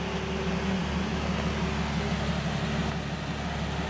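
Ferrari LaFerrari's 6.3-litre V12 running steadily at idle as the car creeps forward at walking pace.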